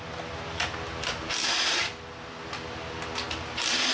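Cordless drill/driver run in two short bursts, about one and a half seconds in and again near the end, spinning out engine bolts, with a few light clicks in between. A steady low hum runs underneath.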